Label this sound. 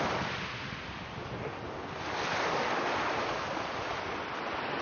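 waves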